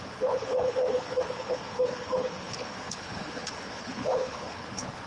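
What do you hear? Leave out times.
A dog barking some way off, faint.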